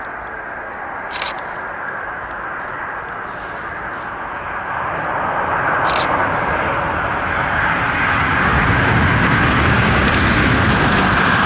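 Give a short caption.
Boeing 787-9 jet engines on landing. It starts quieter.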